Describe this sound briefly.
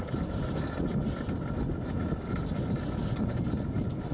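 Steady rumble and gravel crunch of a wheeled rig rolling along a gravel trail behind a running team of sled dogs, with wind on the microphone.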